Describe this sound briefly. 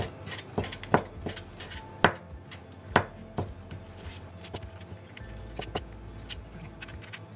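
Kitchen knife chopping peeled shrimp on a plastic cutting board, cutting them by hand into a coarse mince.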